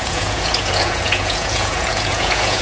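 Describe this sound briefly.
Boiled taro roots sizzling and crackling as they deep-fry in hot oil in an aluminium kadai, a steady hiss with scattered sharp pops.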